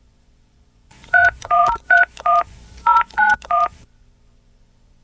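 Touch-tone telephone keypad dialing: seven quick two-tone beeps in a row, starting about a second in and stopping about four seconds in.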